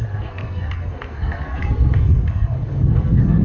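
Distant voices and chatter of players and spectators around a baseball field, with a low rumble that grows louder about halfway through.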